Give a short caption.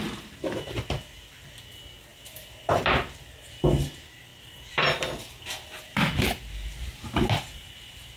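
Countertop blender motor spinning down after being switched off.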